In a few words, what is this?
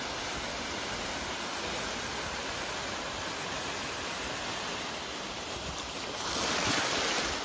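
sea waves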